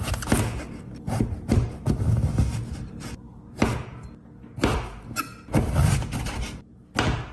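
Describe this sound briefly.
Kitchen knife slicing through eggplant onto a plastic cutting board, one stroke at a time, each a rasping cut ending in a thud. Light clicks and taps come first.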